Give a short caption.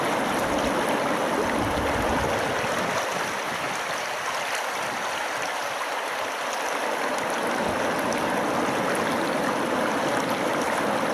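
Steady rushing of a fast taiga river's water.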